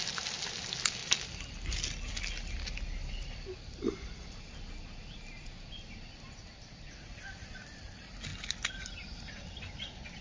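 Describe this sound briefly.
Masala-coated fish shallow-frying in coconut oil in a pan, sizzling with scattered crackles.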